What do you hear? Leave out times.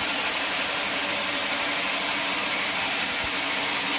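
Band sawmill blade ripping lengthwise through an old teak beam: a steady, even, high-pitched hiss of cutting, unbroken throughout.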